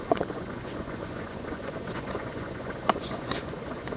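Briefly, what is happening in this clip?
Large knife cutting raw chicken on a wooden cutting board: a few sharp knocks of the blade on the board, spaced irregularly, over a steady background hiss.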